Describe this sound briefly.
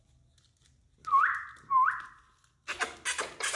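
Indian ringneck parakeets calling: a string of short rising whistles with bursts of harsh, raspy chatter in between.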